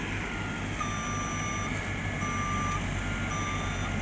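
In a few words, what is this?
reversing alarm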